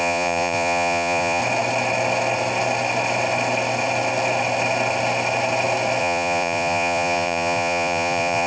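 Tsugami lathe running in reverse under power feed while a cut knurling tool cuts a knurl into a 1018 steel bar. It makes a steady machine hum with a constant high whine.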